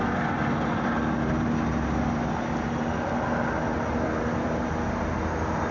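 Helicopter circling overhead: a steady drone of rotor and engine, easing off slightly about halfway through.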